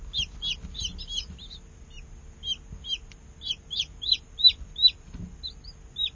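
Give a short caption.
Day-old chicks peeping.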